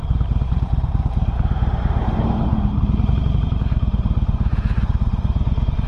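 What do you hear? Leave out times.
Harley-Davidson Sportster 883's air-cooled V-twin running under way, heard from the rider's seat.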